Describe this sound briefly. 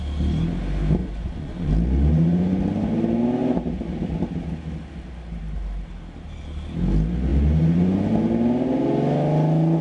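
2017 Ford Mustang's 3.7-litre V6 through a Roush axle-back exhaust, heard at the tailpipes.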